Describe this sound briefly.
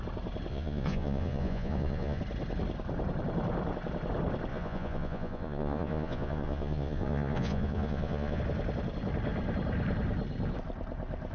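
Fishing boat's motor idling steadily, with a few sharp knocks and clicks scattered through.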